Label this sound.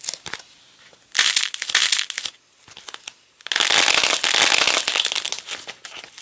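clay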